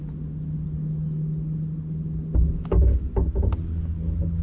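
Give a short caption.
Bow-mounted electric trolling motor running steadily at slow trolling speed, a low hum with shifting pitch.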